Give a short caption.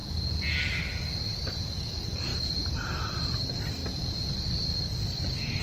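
Steady, high-pitched drone of an insect chorus.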